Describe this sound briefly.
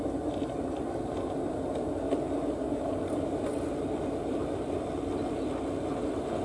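Bachmann G scale Peter Witt streetcar running along the garden track toward the microphone, a steady motor-and-wheel hum that grows slightly louder.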